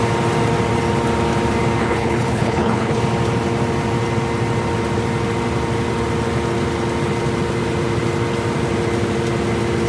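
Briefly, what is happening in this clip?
Oxbo self-propelled pea combine running as it harvests: a loud, steady machine drone with several held whining tones over it.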